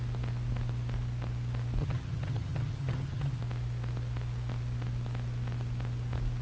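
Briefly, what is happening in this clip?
Steady low hum with hiss and a scatter of faint crackling clicks: the background noise of an old film soundtrack, with no other sound standing out.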